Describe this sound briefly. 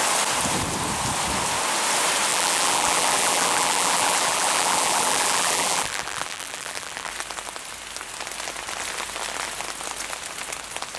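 Heavy downpour of a sudden rain shower, a loud steady hiss of rain striking standing water and ground.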